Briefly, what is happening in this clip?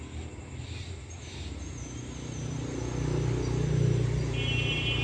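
An engine rumbling, growing steadily louder as it draws near.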